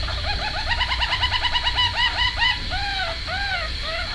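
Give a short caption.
Harz Roller canary singing in separate rolling phrases: a rapid rolling trill, a run of dipping notes.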